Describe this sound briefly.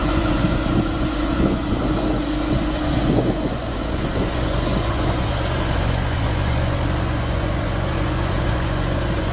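A machine's engine running steadily with a low hum.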